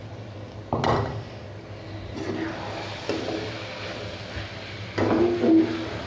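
A slotted metal spoon stirring okra and chopped green chillies in a metal pot, with a sizzle. The spoon clinks against the pot about a second in and knocks on it a couple more times near the end.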